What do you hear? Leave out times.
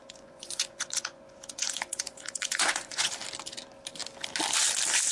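Foil wrapper of a 2019-20 Upper Deck SP Game-Used hockey card pack being torn open and crinkled, in uneven bursts of crackling and tearing.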